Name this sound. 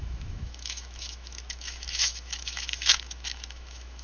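card wrapper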